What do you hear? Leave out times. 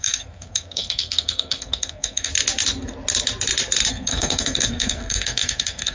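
Long fingernails tapping and scratching on a gold trigger-spray hairspray bottle, with clicks from its plastic trigger head: a quick, uneven run of sharp taps with a few short pauses.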